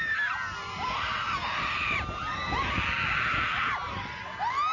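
Several riders on a swinging pirate ship ride screaming together: overlapping long, high screams that rise and fall in pitch.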